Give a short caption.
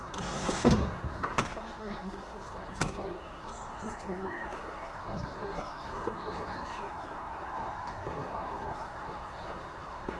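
Top door flap on the side of a horsebox being pulled down and shut.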